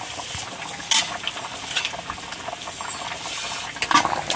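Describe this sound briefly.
Potato curry boiling in a metal kadai, faint.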